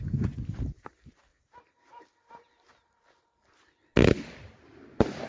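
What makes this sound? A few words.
firework cake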